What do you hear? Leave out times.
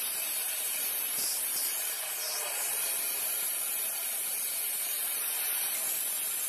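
CNC plasma torch cutting a rectangular steel tube: a loud, steady hiss from the arc and its gas jet.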